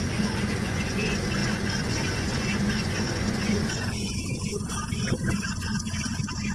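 Steady low drone of a sailing catamaran's engine running under way, with a rushing hiss over it that drops away about three and a half seconds in.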